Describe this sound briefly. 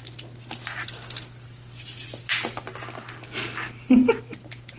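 Scattered light clicks, taps and scrapes as a puppy and a caique parrot play on a vinyl floor, claws and beak knocking on the floor and a rubber ball, over a steady low hum.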